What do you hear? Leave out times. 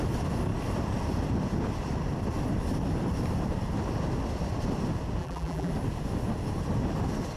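Passenger train running on the rails, heard from outside the carriage: a steady rush of wind and wheel-on-rail rumble.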